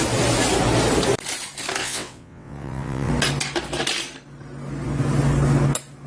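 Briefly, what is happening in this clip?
Metal ladle and spoon clinking against bowls and dishes: a few short knocks.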